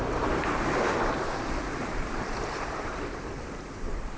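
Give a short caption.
Sea water rushing and splashing along the hull of a heeled sailboat driving through heavy, wind-whipped seas, with wind noise.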